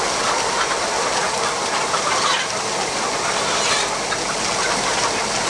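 Steady din of a large flock of chickens crowded in a poultry shed, many birds clucking and calling at once.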